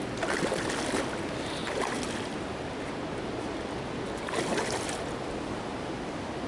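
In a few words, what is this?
fish splashing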